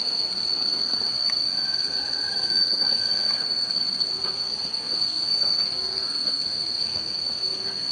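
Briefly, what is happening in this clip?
A steady, high-pitched insect chorus: one continuous shrill drone.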